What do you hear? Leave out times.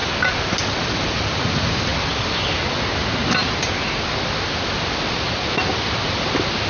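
Metal camp cookware clinking and knocking as it is handled over a campfire: a series of separate sharp clinks.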